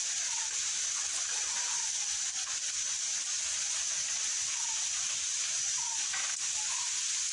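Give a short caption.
Steady high-pitched hiss of forest ambience.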